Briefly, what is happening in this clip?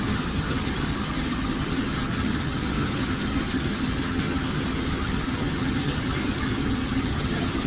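Steady hiss over a low steady hum, with no bird calls standing out.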